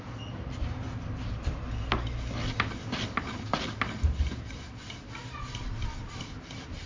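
Pide dough being worked by hand on a wooden board: rubbing and rasping with a run of light clicks and knocks, a few sharper ones in the middle, then softer ones about three to four a second.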